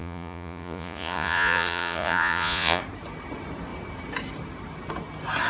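Hand plane run on its side along a board's edge, taking two cutting strokes: each is a hiss of the blade slicing wood, about a second and a half long, that cuts off sharply at the end of the stroke. One comes a bit over half a second in, the other near the end.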